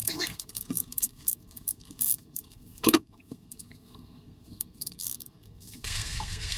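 Metal clinks and scattered clicks of a socket being fitted to a timing-belt pulley bolt, one louder clack a bit past the middle. From about six seconds in, a ratchet wrench clicks rapidly and steadily as the bolt is undone.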